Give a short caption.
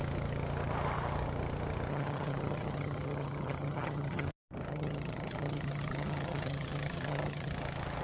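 Small petrol engine of an ice auger running steadily while drilling through lake ice.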